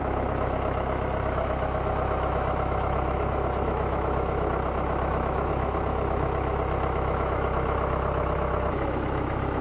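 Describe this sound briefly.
John Deere 6420 tractor's diesel engine running steadily while its front loader hoists a heavy load.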